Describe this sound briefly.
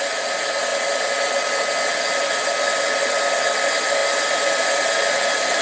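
Embossing heat tool switched on and blowing hot air steadily, a fan rush with a thin whine, melting embossing powder on a stamped paper label.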